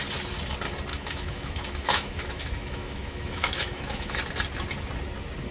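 Crinkly plastic snack bag of sesame chips rustling and crackling in irregular bursts as it is opened and a chip is taken out, with a louder crackle about two seconds in.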